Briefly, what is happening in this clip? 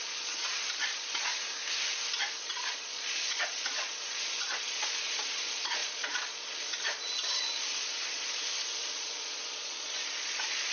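Winter bamboo shoots and cured pork stir-frying: a steady sizzle.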